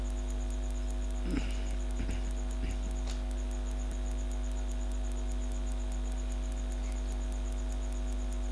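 Steady electrical mains hum, made of several held tones, with a fast, faint, high-pitched ticking over it. A few faint soft knocks come between about one and a half and three seconds in.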